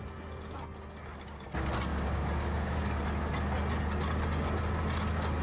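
John Deere 6830 tractor's six-cylinder diesel engine running steadily under load while pulling a reversible plough through the soil. It gets abruptly louder about one and a half seconds in.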